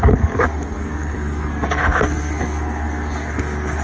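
Steady low hum of running CNC machine equipment, with a few short knocks in the first second and a sharper one about two seconds in.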